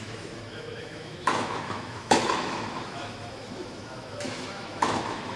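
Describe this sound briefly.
Tennis rally on an indoor court: sharp pops of rackets striking the ball.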